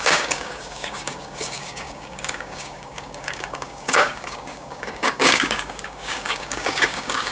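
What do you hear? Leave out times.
A small cardboard box and its clear plastic insert being opened and handled: a few sharp clicks and taps.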